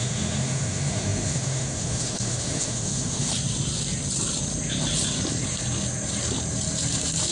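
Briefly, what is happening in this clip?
A young bull grazing, cropping and chewing leafy grass with irregular ripping and crunching sounds, over a steady high insect drone.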